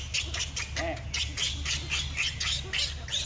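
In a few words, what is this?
monkey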